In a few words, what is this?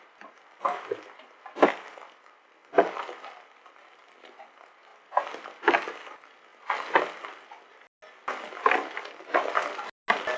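hail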